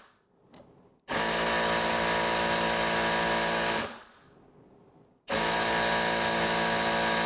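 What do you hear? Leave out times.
Hilti cordless impact wrench running in reverse at its high setting, hammering continuously against the hydraulic torque tester's locked drive. It runs in timed bursts with short rests.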